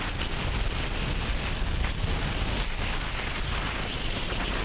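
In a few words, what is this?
wind noise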